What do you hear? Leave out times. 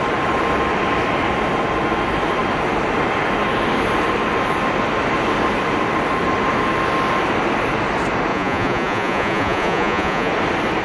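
Jet airliner engines running.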